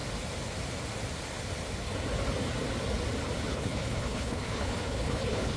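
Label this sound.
waterfall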